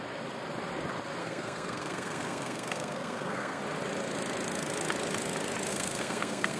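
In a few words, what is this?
go-kart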